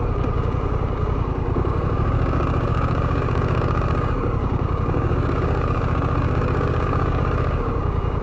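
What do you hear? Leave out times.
Honda Rebel 1100 motorcycle's parallel-twin engine running steadily.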